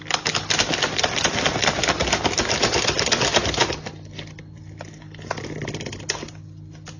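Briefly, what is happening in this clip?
A crinkly cereal packet rustling and crackling as a lory digs inside it with its beak.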